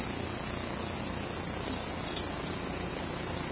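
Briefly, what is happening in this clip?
Insects calling in a steady, high-pitched, continuous chorus that grows slightly louder.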